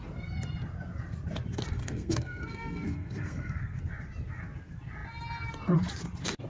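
Plastic toy train track sections clicking and knocking as they are handled and fitted together, with the sharpest click about five and a half seconds in. Several faint animal calls sound in the background.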